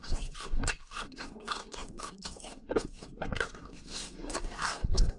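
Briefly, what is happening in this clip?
Close-miked eating of fried chicken and cheese balls: crisp crunching bites and chewing, a dense crackle of small clicks.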